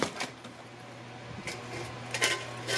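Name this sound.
cordless ratchet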